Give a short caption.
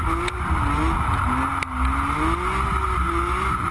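BMW S54B32 3.2-litre straight-six revving hard, its revs rising and falling constantly with the throttle, while the tyres squeal without a break through a long smoky slide.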